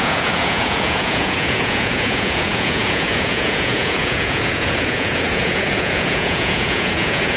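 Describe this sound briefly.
A creek rushing over rocks in small cascades: a steady, even rush of water.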